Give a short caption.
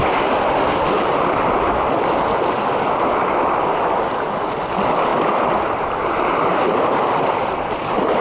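Small waves washing and breaking onto a sandy shore, rising and falling in surges.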